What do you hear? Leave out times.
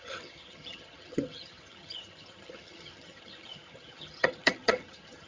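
Steel kitchenware knocking and clinking: a metal ladle and pitcher striking the steel pot as milk is poured and ladled for curd.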